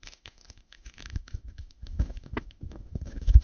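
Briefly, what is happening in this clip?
Clear plastic syringes handled right at the microphone, their plungers worked and the barrels moved over the mic. It comes as irregular runs of clicks and scratchy rubbing with short pauses.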